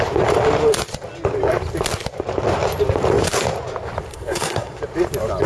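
Semi-automatic pistol fired in a string of single shots, about nine or ten spaced unevenly half a second to a second apart, each report ringing briefly.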